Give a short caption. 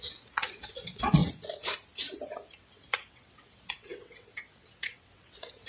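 Young rabbits chewing fresh leafy greens and cucumber: faint, irregular crunches and small clicks, with a few brief rustles in wood-shaving bedding.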